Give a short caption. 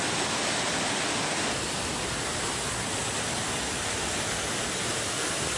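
Steady rushing of a waterfall and its rapids, an even unbroken noise.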